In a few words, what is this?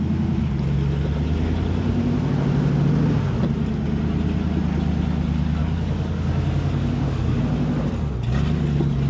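jeep engine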